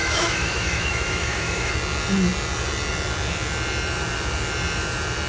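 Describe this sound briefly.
Small cordless pet clippers buzzing steadily as they shave through a small dog's belly fur.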